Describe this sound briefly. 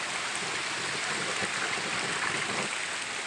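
Shallow creek water running over rocks, a steady rushing hiss.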